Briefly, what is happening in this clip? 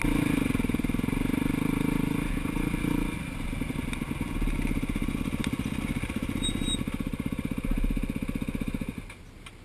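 Four-stroke dirt bike engine heard on board while it is ridden, the revs rising and falling.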